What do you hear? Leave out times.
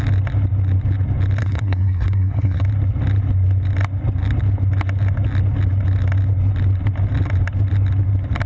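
Steady wind rumble and road vibration picked up by a seat-post-mounted GoPro Hero 2 on a moving bicycle: a loud low drone with frequent small knocks and rattles.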